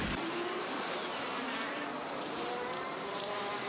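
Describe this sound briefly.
Road traffic with passing motorcycles and cars.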